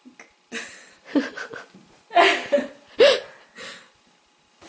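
A person laughing in several breathy bursts.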